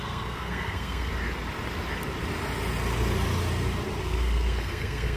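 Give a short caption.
Steady low rumble of distant road traffic.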